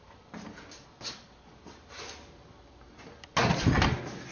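Sawn-off steel cab roof of a Ford F-100 being shifted by hand, with a few small knocks and rustles, then a sudden loud rough scraping rattle of sheet metal about three and a half seconds in, which comes back near the end.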